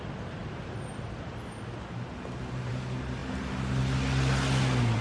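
A motor vehicle passing by: its engine hum and tyre noise swell over the last couple of seconds, dip slightly in pitch and fall away near the end, over steady background traffic noise.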